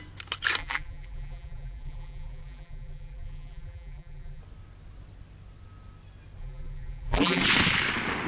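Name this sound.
rifle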